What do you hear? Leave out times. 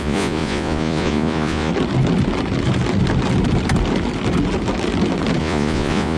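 Steady gentle rain falling on a car's roof and bonnet, heard from inside the car as an even, somewhat muffled patter with a few louder drops.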